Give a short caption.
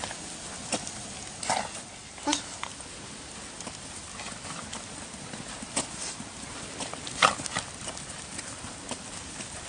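Steps of a person and a dog on frosty ground: irregular short crunching sounds, with a few brief voice-like sounds in between.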